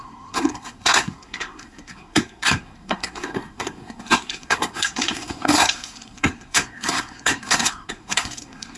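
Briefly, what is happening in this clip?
A small steel trowel tapping and scraping against concrete blocks, chipping dried mortar off the foot of a plastered wall, with bits of rubble clinking.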